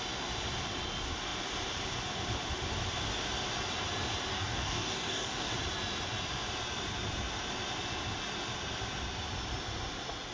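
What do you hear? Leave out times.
Steady rush of air over the canopy inside the cockpit of an Alisport Silent-in motorglider in gliding flight, with a low, unsteady rumble and faint high whistling tones.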